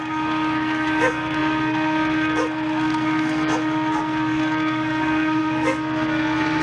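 M62M diesel locomotive's engine running under power as it pulls a freight train, a loud steady drone with a constant humming tone over it.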